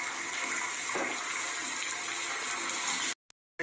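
Steady sizzle of green chillies and peanuts frying in oil in a wide wok, being roasted for kharda. It cuts off abruptly about three seconds in, leaving a brief silence.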